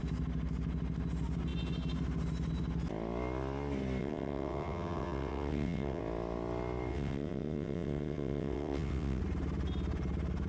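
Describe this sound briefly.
KTM RC 200's single-cylinder engine through an SC Project aftermarket exhaust, running at low revs.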